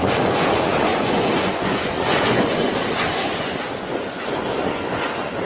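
Airbus A320's twin jet engines running at low taxi power as the airliner rolls toward and across in front of the listener. A steady rushing jet noise with a faint high whine on top eases slightly in the second half.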